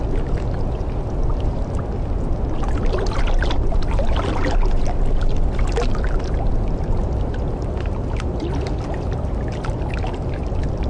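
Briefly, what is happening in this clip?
Water sloshing and pouring over a steady low rumble.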